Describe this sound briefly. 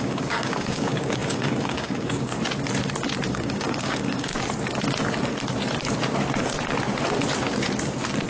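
Wood fire burning in a fireplace: the logs crackle and pop irregularly over a steady low rush of the flames, with a few sharper pops standing out.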